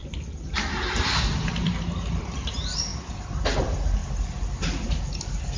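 Low rumble of passing traffic, with a hiss that swells about a second in. A small bird gives a short rising chirp twice, and a few sharp clicks come from cats crunching dry kibble.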